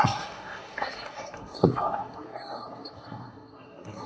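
Two basketball bounces on a hardwood gym floor, about a second and a half apart, the second louder, over background voices in the gym.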